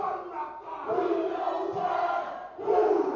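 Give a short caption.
A group of men performing a haka.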